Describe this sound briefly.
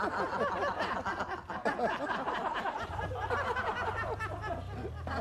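Laughter: several voices chuckling and snickering over one another.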